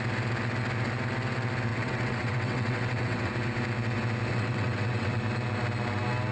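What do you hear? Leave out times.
Y6 coaxial multirotor's six brushless motors and propellers running in flight, heard close up from the frame.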